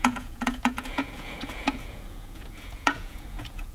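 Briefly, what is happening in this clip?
Screwdriver and small metal and plastic parts clicking and tapping while the ignition coil and cover on a GM HEI distributor are unscrewed and handled.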